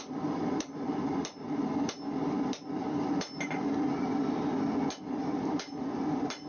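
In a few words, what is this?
hammer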